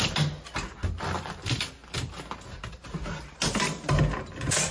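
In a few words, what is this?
pry bar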